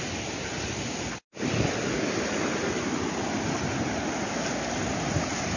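Sea surf washing and breaking on a sandy beach, a steady rushing wash. It cuts out for a moment about a second in and comes back louder and fuller.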